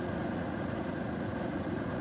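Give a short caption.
Clausing 5914 metal lathe with hydraulic variable-speed drive being started. A few clicks of the controls come first.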